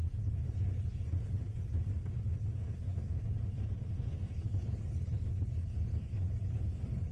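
Steady low rumble of an erupting volcano venting a column of ash.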